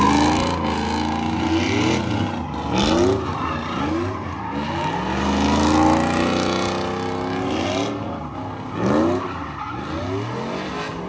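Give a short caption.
Vehicle engine revved hard.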